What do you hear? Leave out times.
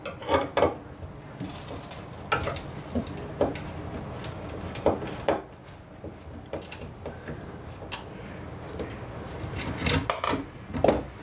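Irregular metal clicks, clinks and wooden knocks as a tapered wooden bed leg is twisted and worked loose from its metal corner mounting plate.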